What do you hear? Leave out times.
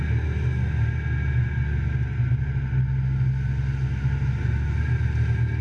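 Side-by-side utility vehicle's engine running steadily under way, heard from the seat, with a steady high whine over the engine note.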